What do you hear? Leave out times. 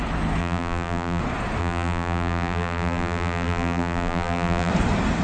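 Wind blowing through the trees.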